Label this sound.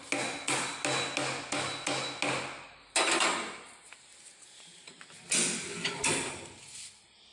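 paint bucket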